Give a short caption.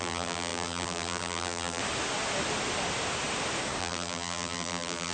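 Rushing water of a forest creek below the trail.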